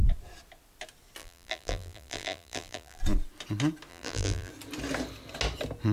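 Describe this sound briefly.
Plastic housing and loose parts of a partly dismantled electric wall chaser clicking and rattling as it is handled and turned over, with a few dull knocks.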